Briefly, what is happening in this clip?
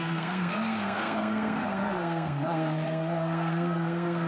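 Lada 2107 race car's engine revving hard, the pitch climbing and falling again and again through gear changes and lifts for the corners.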